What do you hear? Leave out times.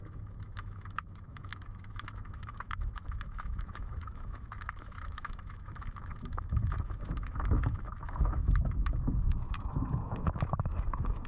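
Underwater sound through a submerged action camera's housing: a muffled low rumble of moving water with a dense scatter of sharp clicks and crackles, the rumble swelling louder later on.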